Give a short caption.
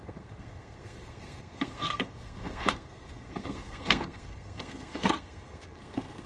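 Scattered sharp knocks.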